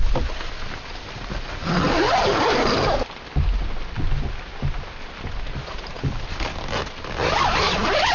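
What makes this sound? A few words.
zipper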